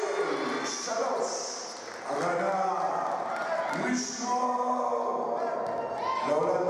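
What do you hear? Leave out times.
Basketball game sounds in a large gym: the ball bouncing on the hardwood court, with players and coaches calling and shouting throughout, echoing in the hall.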